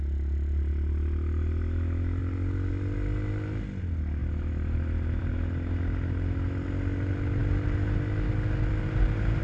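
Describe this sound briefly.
Single-cylinder engine of an RPS Hawk 250 dual-sport motorcycle accelerating through the gears.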